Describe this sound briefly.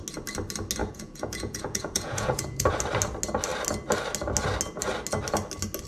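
A metal utensil beating a runny mixture in a ceramic bowl.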